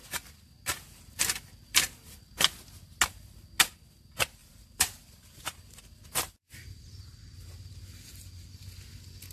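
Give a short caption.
A hoe chopping into dry garden soil.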